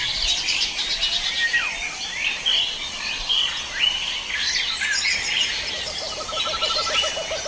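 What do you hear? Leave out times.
A chorus of many forest birds calling and singing at once, with chirps, whistles and trills overlapping continuously.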